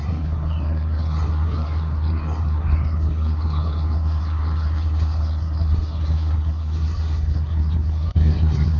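Small birds chirping and calling in short, scattered notes over a steady low hum, which gets a little louder about eight seconds in.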